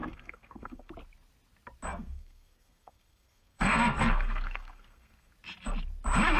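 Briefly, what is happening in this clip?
Pro Boat Blackjack 29 RC catamaran heard onboard at full throttle: a loud rush of water against the hull with a motor whine that wavers in pitch.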